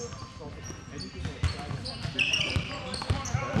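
A basketball bouncing a few times on a hardwood gym floor, with a brief sneaker squeak on the court.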